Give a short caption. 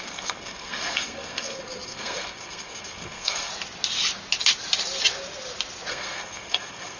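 Gloved hands wiping Danish oil onto wood-and-resin coasters and handling them: soft rubbing with scattered light clicks and taps as the coasters are moved and set down.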